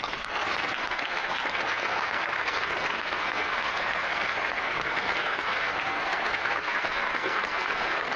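Audience applauding: a few scattered claps at first, filling out within a second into steady applause.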